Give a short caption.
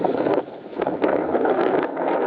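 Steady wind buffeting the microphone over the wash of water along a sailboat's hull.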